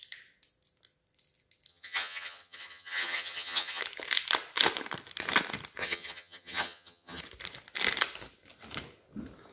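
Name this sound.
booster pack wrapper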